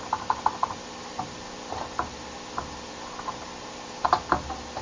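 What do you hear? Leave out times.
Computer keyboard typing.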